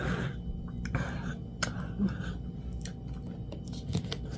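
A person chewing a mouthful of fufu, quiet mouth sounds with scattered short soft clicks.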